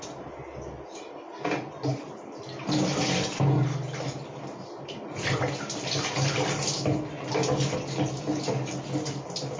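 Rice water splashing and squelching as it is worked by hand through wet hair, coming in uneven bouts.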